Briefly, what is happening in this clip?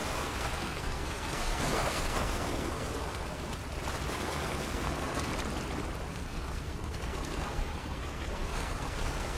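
Strong wind buffeting the microphone.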